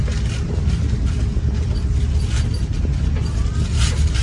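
Steady low rumble of an Airbus A350-900 passenger cabin, with a few faint clicks of something being handled near the end.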